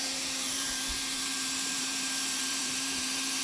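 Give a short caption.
Hot-air welding gun blowing steadily, a constant whir with a steady hum tone, as it heats the lap of an SBS roofing membrane. A few small knocks sound now and then.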